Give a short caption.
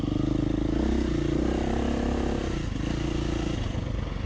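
Off-road motorcycle engine on the move.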